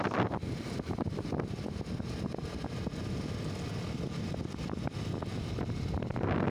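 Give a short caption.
Wind buffeting the microphone over the steady low rumble of a moving vehicle.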